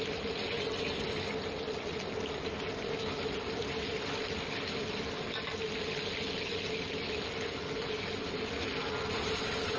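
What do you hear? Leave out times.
Shredded chicken sizzling in hot oil in a wok over a gas burner.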